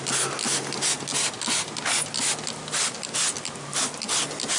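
Hand trigger spray bottle squirting diluted acid cleaner onto a motorcycle engine, pumped rapidly at about three short hissing squirts a second.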